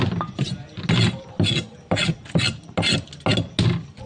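Knife scraping the scales off a whole rohu fish on a wooden chopping block, in quick repeated strokes about two a second.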